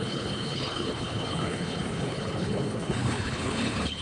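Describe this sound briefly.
Hot milk gushing from the tap of a large steel milk kettle into a metal tin, a steady pouring and splashing over a low rumble.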